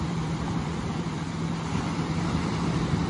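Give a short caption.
An engine running at a steady, even pitch, over wind and surf noise.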